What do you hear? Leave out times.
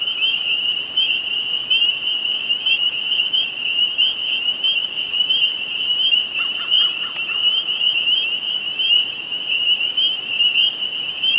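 Chorus of spring peeper frogs.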